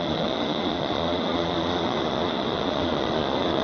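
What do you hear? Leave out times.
Airliner jet engines on the runway: an Airbus A320 with IAE V2500 engines rolling out just after touchdown.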